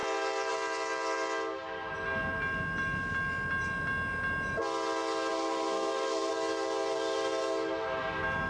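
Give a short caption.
CSX diesel locomotives approaching at low speed.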